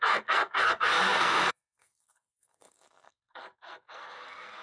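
Ryobi cordless drill boring into plywood with a 1.5-inch Forstner bit: several short bursts of cutting, then a steady run of under a second that stops abruptly. After a pause come quieter short bursts and a second run of about a second.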